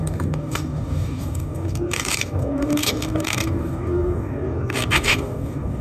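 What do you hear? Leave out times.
Flintknapping on a rhyolite biface: intermittent scraping and clicking of stone on stone as the edge is abraded with a hammerstone.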